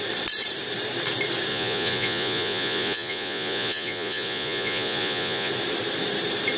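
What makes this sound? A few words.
hard disk drive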